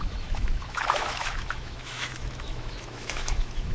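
Wind rumbling on the microphone at the water's edge, with a splashing rush about a second in as a hooked largemouth bass is landed at the shoreline, and a few sharp clicks of handling later on.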